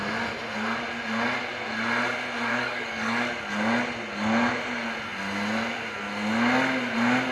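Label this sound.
truck engine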